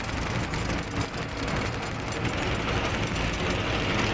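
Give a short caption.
Swaraj combine harvester's engine running steadily, heard from on board the machine as it drives along.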